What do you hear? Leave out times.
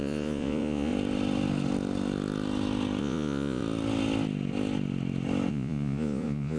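Small mini motorcycle engines running and revving up and down while riding, with wind rush over the microphone.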